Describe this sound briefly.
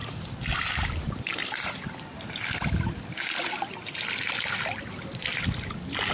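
A plate being dipped and swished in shallow canal water, making a dozen or so irregular splashes and pours as the fish bait is rinsed off it into the water.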